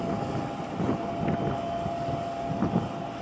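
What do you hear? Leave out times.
Wind buffeting the microphone over the steady drone of a boat's engine and the wash of water.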